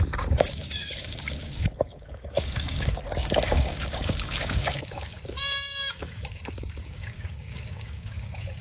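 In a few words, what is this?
goat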